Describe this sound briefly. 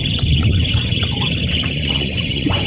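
A spinning reel being cranked to bring in a hooked fish on a small boat at sea, over a low rumble of wind and water.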